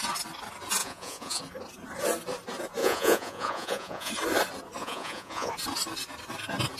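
Close-miked wet chewing and lip-smacking of a person eating noodles in soup, in irregular bursts of short smacks and clicks.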